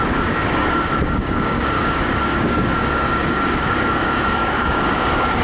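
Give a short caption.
Commuter motorcycle cruising steadily on the road, heard from the rider's camera: engine and wind noise with a thin steady whine.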